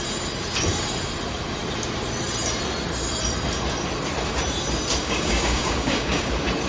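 JR East E001 series Train Suite Shiki-shima cruise train pulling out at low speed, its cars rolling past with a low rumble that grows louder from about four and a half seconds in, when a run of wheel clicks over the rail joints begins.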